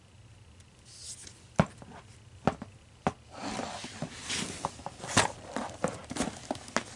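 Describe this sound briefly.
Objects and packaging being handled on a table.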